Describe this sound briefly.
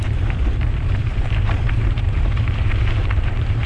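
Steady wind rumble on a GoPro 11's microphone while riding a mountain bike, with an even crackling hiss of the bike's tyres rolling over the trail.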